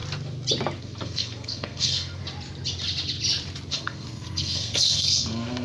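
Goats and sheep feeding at a wooden trough: rustling of chopped greens and chewing, with scattered light knocks, the loudest rustle about four and a half seconds in. A bird chirps right at the end.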